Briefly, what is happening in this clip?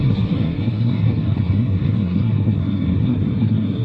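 Jet aircraft engine.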